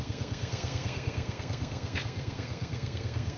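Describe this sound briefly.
Steady low engine hum with a fast, even pulse, like an idling motorcycle.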